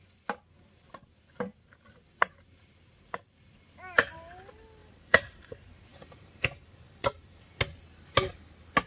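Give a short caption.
Machete blows on bamboo.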